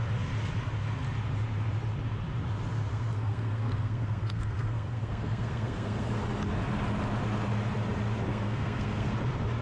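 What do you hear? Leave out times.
Steady wind rushing and rumbling over the bike-mounted camera's microphone while cycling along at speed, mixed with road noise.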